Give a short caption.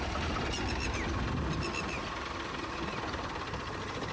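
Heavy diesel farm machinery engines running.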